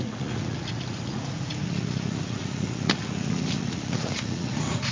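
G.M.D toy train locomotive's small electric motor and gears running with a steady low whir, with a sharp click about three seconds in. It cuts off suddenly at the end.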